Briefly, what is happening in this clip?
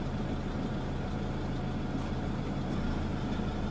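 Iveco van's engine idling steadily with a low, even hum, heard from inside the cab.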